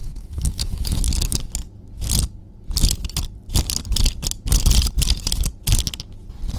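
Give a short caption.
Zippers on a fabric pencil pouch being pulled open and shut over and over in short, irregular strokes, with the fabric being handled, and a few brief pauses.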